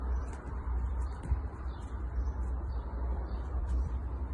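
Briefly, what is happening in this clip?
Outdoor back-yard ambience: birds chirping and cooing over a steady low rumble.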